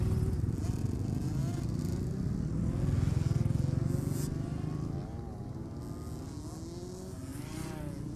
Soundscapes > Other
Supermoto Polish Championship - May 2025 - vol.7 - Racing Circuit "Slomczyn"
Recorded on TASCAM - DR-05X; Field recording on the Slomczyn racetrack near Warsaw, PL; Supermoto Championship. I got closed for this recording, near the racetrack entrance to take the sound in, you can hear it moving right to left.
moto, engine, warszawa, tor, supermoto, motocross, smolczyn, motor, motorbike, racetrack, race, motorcycle